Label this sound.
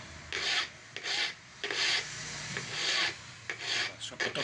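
file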